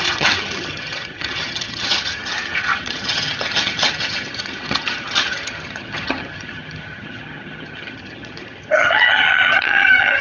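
Plastic bags crinkling and rustling as they are handled, with light clicks. Then, about eight and a half seconds in, a rooster crows loudly for about a second and a half.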